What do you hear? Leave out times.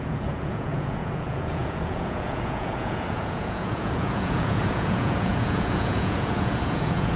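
Ride noise of an electric monorail train.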